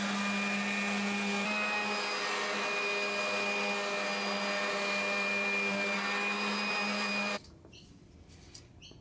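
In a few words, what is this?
orbital sander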